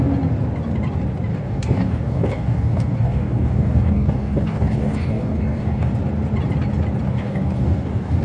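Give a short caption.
Vehicle engine and rolling noise heard from inside the cab while driving slowly, the engine's pitch rising and falling several times as it speeds up and eases off.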